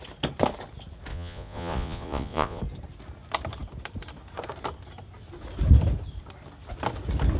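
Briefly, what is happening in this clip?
Irregular knocks, clicks and rattles of bird cages and a wooden loft door being handled.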